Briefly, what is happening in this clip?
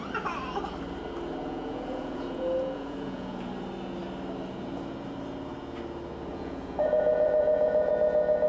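A steady low hum from a train standing at a platform.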